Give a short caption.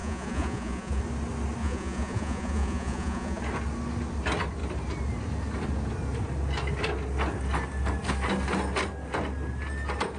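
Caterpillar 320D excavator's diesel engine running steadily under load as the hydraulics work the boom and bucket.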